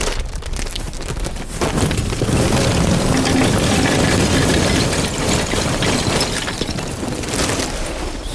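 Charcoal poured into a perforated metal charcoal pan: a dense clatter of many small pieces that builds about two seconds in, is loudest around the middle and thins out toward the end.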